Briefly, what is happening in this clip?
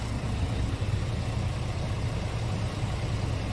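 Scania R tractor unit's engine idling steadily, a constant low hum.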